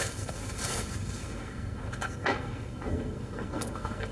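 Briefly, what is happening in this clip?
Clear plastic wrap crinkling and rustling as it is peeled off a bread roll by hand.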